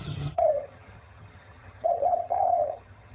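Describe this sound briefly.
Three birds in turn. First a common tailorbird sings a fast run of sharp, high down-slurred notes.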